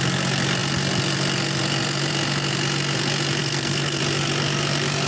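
Uaoaii cordless brushless impact wrench on its highest setting, hammering steadily as it drives a hex-head lag bolt down into a wooden board.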